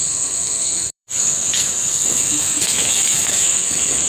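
Steady, high-pitched insect chorus, crickets or cicadas, droning without a break except for a brief cut-out of all sound about a second in, with a few faint clicks after it.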